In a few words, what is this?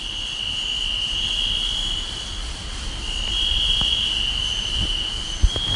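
cricket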